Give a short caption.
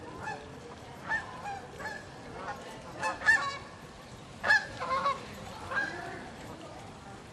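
A flock of birds calling: many short calls repeated over and over, often overlapping.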